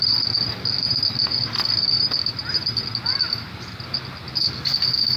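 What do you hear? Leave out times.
Insects trilling in a high, continuous, rapidly pulsing tone.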